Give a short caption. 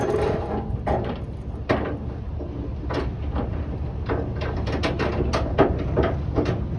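Steel tie-down chain clinking and rattling as it is drawn through a wooden cable reel on a flatbed trailer, in many short knocks over a steady low rumble.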